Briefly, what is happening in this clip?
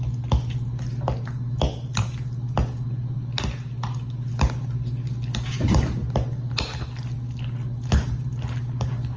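Metal fork mashing boiled potatoes in a glass bowl: soft squishing with irregular clicks and taps of the fork against the glass, over a steady low hum.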